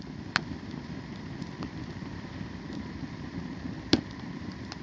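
Wood campfire burning: a steady rush of flames with sharp crackles and pops of the burning wood, the loudest pop about four seconds in.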